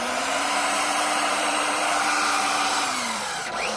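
Corded drill motor driving a Power Krawl stair climber's chain-driven gearbox and rubber treads. It spins up at the start, runs steadily for about three seconds, then winds down near the end.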